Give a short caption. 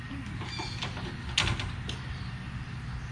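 Short scrapes and knocks of spline pieces being pressed into the channel of an aluminium screen frame.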